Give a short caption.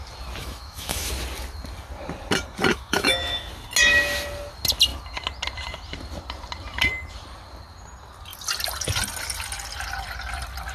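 Irregular clinks and knocks of camp cookware being handled, with short stretches of liquid trickling and pouring, as coffee is made at camp.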